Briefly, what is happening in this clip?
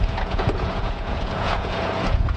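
Soil and rock pouring out of a tipped dump truck body.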